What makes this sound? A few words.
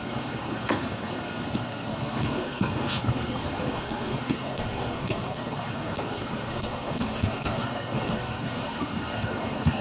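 clicking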